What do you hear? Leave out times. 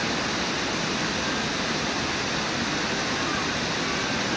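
A river waterfall rushing steadily: water pouring over the falls in a constant, even roar.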